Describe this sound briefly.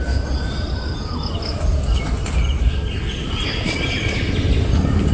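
Wetland field ambience: insects trilling in repeated pulses over a steady high insect hiss, with scattered short bird calls and a low rumble underneath.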